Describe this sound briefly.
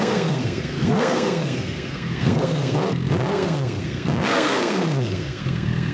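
Honda CBR1000RR inline-four through an Akrapovič slip-on exhaust, free-revved on the stand.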